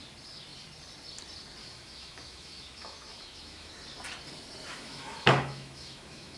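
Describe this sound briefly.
Chestnut wood boards being handled, set down and stood upright on a workbench.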